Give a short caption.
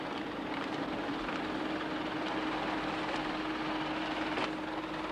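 Steady whirring of 1960s computer machinery running, with a constant low hum and a few faint clicks.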